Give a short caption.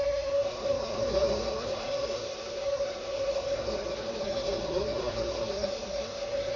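Sandblasting cabinet running while small steel parts are blasted: a steady droning hum over a faint even hiss, shifting slightly in level a few times.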